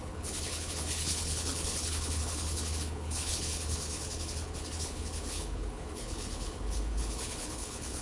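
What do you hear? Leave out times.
Charcoal scratching and rubbing across drawing paper in faint, long strokes with short pauses between them, as a portrait is shaded and blended by hand.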